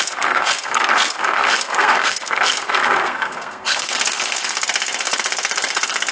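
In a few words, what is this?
airsoft gun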